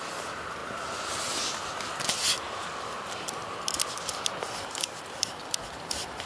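Green paintball smoke grenade burning, with a steady hiss of smoke pouring out and a brief louder rush about two seconds in. Over the last three seconds, a run of sharp irregular clicks and crackles.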